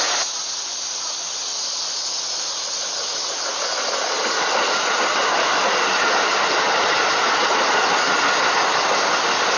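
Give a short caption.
Keikyu electric commuter trains running past close by on the line.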